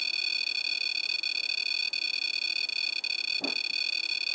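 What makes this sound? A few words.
EMF detector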